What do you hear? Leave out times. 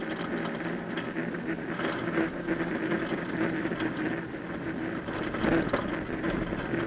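Citroën C2 VTS rally car's 1.6-litre four-cylinder engine running hard at steady revs, heard from inside the cabin over road noise from the gravel.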